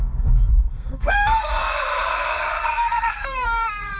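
A voice imitating a police siren wail. About a second in it jumps to a strained, held high note, then glides down in pitch near the end, over the low rumble of the car.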